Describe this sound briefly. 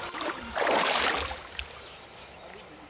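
Riverside outdoor sound: a steady high chirring of insects.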